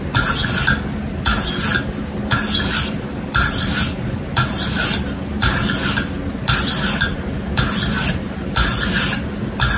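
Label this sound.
knife sharpener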